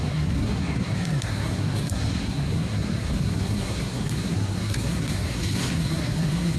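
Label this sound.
monkey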